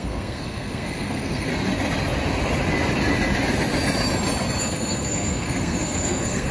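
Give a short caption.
Freight cars of a long manifest train rolling past: a steady rumble of steel wheels on rail.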